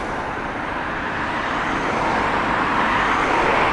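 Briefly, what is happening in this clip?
City street traffic.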